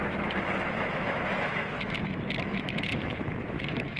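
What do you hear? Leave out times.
Wind noise on a bicycle-mounted camera's microphone, with road noise from the bike rolling over asphalt.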